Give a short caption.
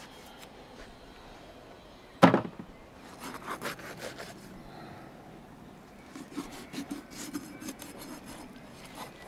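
Chef's knife cutting through a raw lamb carcass.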